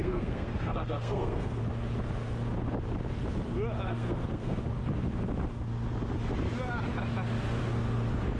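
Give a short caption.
Motorboat underway at speed: wind buffets the microphone over the rush of water along the hull, with the engine's steady low hum underneath.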